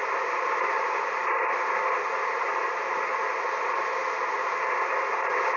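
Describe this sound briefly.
Shortwave radio receiver tuned to 6594.8 kHz giving steady hiss limited to the voice band.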